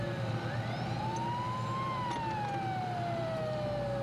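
Emergency siren wailing: its tone rises quickly, falls slowly over about three seconds, and starts to rise again near the end, over a steady low engine drone.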